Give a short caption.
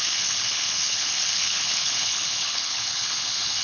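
Thinly sliced ribeye steaks sizzling on the hot grill plate of a Ninja Woodfire electric grill, a loud steady hiss. A single click comes early, and the hiss jumps abruptly up or down in level several times.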